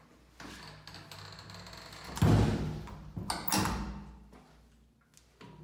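A toilet stall door banging, with one loud knock about two seconds in and two more knocks about a second later, fading away after each.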